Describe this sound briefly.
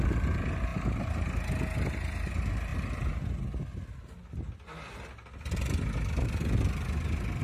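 Farmtrac 60 EPi PowerMaxx tractor's three-cylinder diesel engine running under load while pulling a heavily loaded trolley through loose sand.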